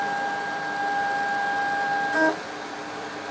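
RepRap 3D printer's stepper motors whining with one steady high tone as the print head traces the wall at constant speed. About two seconds in there is a brief jumble of shifting tones, as at a change of direction, and then the whine stops, leaving a faint steady hum.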